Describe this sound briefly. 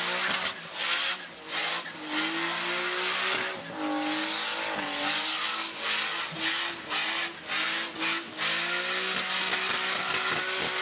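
Nissan R32 Skyline with an RB25DET turbocharged straight-six revving hard while drifting in circles, its pitch climbing and dropping over and over, with the rear tyres squealing as they spin and smoke.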